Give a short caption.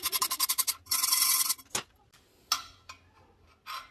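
Wire brush scrubbing an aluminium strip in fast back-and-forth strokes, cleaning the metal bright before it is joined with aluminium brazing rod. The scrubbing is loud and continuous, with two short breaks.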